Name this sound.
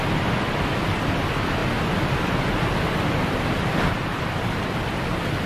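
running water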